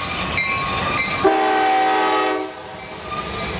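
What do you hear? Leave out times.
CSX GE AC44CW diesel locomotive sounding its horn in several blasts as it passes.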